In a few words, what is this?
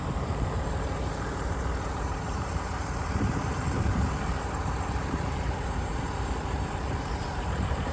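excavator engine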